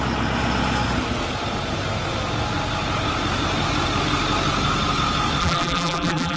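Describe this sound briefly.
Ford Super Duty pickup truck's engine idling steadily while hitched to a loaded stock trailer.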